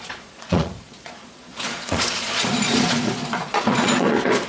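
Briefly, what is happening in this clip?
Things being handled and moved about on a kitchen counter: irregular clatters and knocks, with stretches of rustling.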